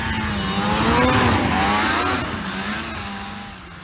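Snowmobile engine going past close by at speed and pulling away, loudest a little over a second in, then dropping in pitch and fading as it moves off.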